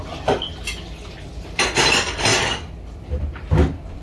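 Evaporated milk poured from a can into a large aluminium pot, with scattered clinks of metal kitchenware and a louder stretch of splashing noise about two seconds in.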